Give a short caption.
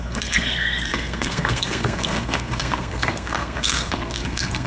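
Twix caramel popcorn being crunched and chewed close to the microphone, ASMR-style.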